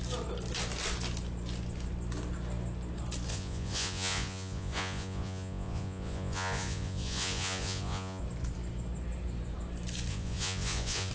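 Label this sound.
card pack wrapper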